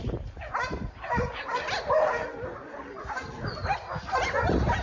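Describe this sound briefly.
Belgian Malinois whining and yipping over and over.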